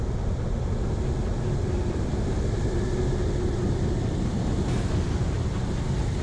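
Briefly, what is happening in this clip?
Bass boat's outboard motor running steadily with the boat under way: a constant low rumble with a rushing noise over it.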